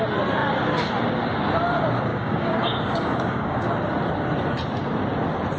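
Steady street noise, a continuous rush of traffic, with indistinct voices of people talking nearby.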